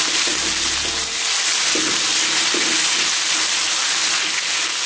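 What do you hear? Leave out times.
Tomato wedges, chilies, shallots and garlic sizzling in hot oil in a wok, with a spatula stirring and scraping them around the pan.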